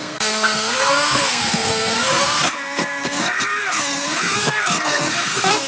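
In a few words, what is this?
angle grinder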